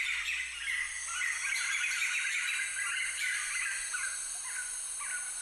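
White-fronted nunbird (Monasa morphoeus) calling: a dense run of many short, overlapping notes over a steady high background hiss.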